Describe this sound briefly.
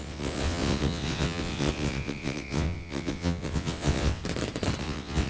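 Fireworks going off in a dense, rapid run of crackling bangs and pops, with a thin whistle that falls slowly in pitch underneath.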